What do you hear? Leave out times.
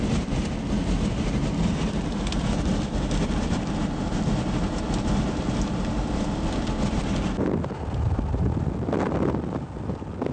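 Gusty wind buffeting the microphone in uneven surges under a severe thunderstorm.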